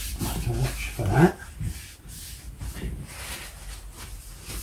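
Paper towel wiping over a slate clock case in repeated rubbing strokes, drying it after a rinse. About a second in, a short rising vocal whine stands out as the loudest sound.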